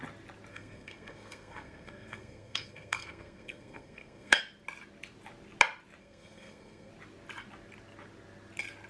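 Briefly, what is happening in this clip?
Eating at a table.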